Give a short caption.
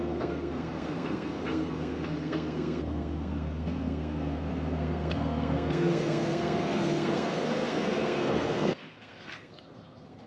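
Grain feed poured from buckets into cattle troughs, rattling and hissing, over a steady low machine drone.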